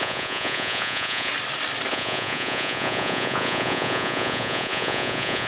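Diced onion sizzling in hot vegetable oil in a frying pan while being stirred with a spatula: a steady crackling hiss.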